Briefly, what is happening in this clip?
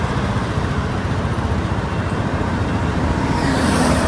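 Street traffic: motor scooters and cars passing one after another, engines running over a steady road noise, with swells as each passes.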